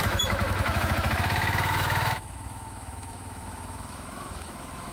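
Sport motorcycle engine revving close by, getting louder for about two seconds. It then drops suddenly to a quieter, steady running sound from farther off.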